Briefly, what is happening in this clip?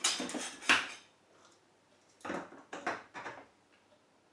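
The plastic lid of a Monsieur Cuisine Plus food processor is fitted and locked onto its stainless-steel mixing bowl: short knocks and clatters in three groups.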